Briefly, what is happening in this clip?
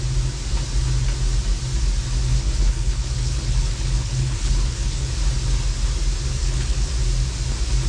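Steady low mechanical rumble.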